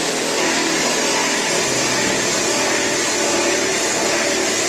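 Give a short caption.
Hydraulic tunnel drill rig drilling holes into the rock at the tunnel crown for pipe roofing, its drill boom and power pack giving a loud, steady mechanical din.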